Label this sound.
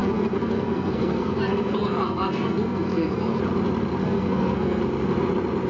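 motorcycle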